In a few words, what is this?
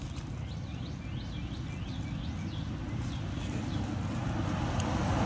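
outdoor ambience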